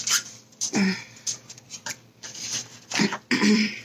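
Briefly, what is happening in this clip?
Close-miked eating sounds: chewing and wet mouth clicks, with a fork and fingers working at chili cheese food in a cardboard tray.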